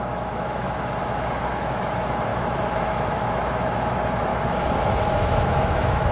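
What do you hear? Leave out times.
A steady mechanical hum slowly grows louder.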